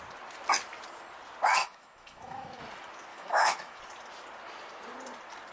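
Yorkshire terrier barking three times, short sharp barks spread over about three seconds, the last two louder, with a softer, drawn-out sound between the second and third.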